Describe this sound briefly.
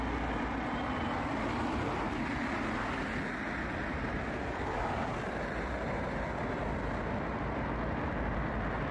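Subway train running, heard from inside the car: a steady loud rumble and rush of wheels on rail, with a faint whine that glides up and down in pitch a few times.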